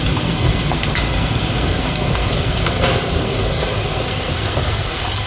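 Potato sticks deep-frying in hot oil in a wire fry basket: a steady sizzle full of small crackling pops, cutting off abruptly near the end.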